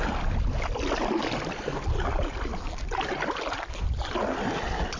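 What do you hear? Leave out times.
Kayak paddle strokes splashing and dripping in lake water, with wind rumbling on the microphone.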